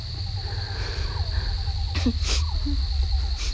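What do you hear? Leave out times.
Night woodland ambience: a steady high-pitched insect chorus over a low rumble.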